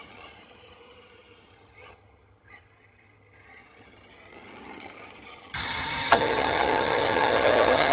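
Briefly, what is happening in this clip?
Brushless 4350kv electric motor and drivetrain of an FTX Carnage 2.0 RC truck whining, its pitch rising and falling with the throttle.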